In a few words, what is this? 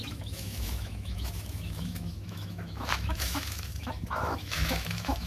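chick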